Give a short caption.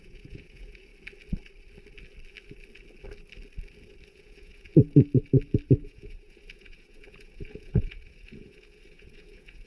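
Underwater sound picked up by a GoPro in its housing.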